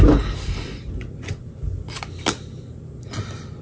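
Chrome-finish trading cards being handled and shuffled through by hand, giving a few faint, scattered clicks and ticks as the stiff cards slide and tap against each other.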